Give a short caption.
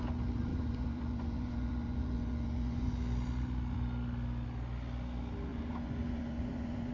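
John Deere 35G compact excavator's diesel engine running steadily as the machine digs and dumps soil, with scattered short knocks over it.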